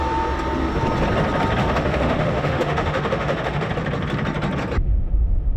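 Extreme H hydrogen fuel-cell off-road race car driving off under electric power: a steady high whine, then a dense crackle of tyres on gravel and sand as it passes. Near the end the sound cuts off abruptly to a low rumble.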